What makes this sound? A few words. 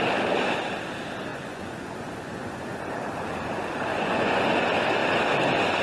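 ocean waves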